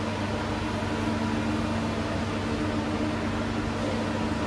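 Makino U6 H.E.A.T. wire EDM machine running: a steady hum with several low tones over an even hiss.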